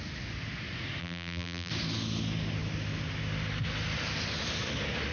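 Road traffic going by: the hiss of passing cars swells and fades twice, over a low engine hum in the first half, with one sharp click about three and a half seconds in.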